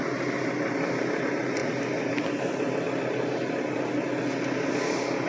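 Steady mechanical hum of room machinery, even and unchanging, with a couple of faint clicks about one and a half seconds in.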